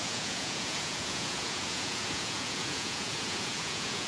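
A river in flood, its muddy water rushing over fields and banks in a steady, loud rush of noise.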